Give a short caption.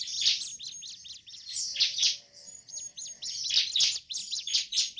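Bar-winged prinia (ciblek) calling noisily: a fast, nearly unbroken run of high chips and trills.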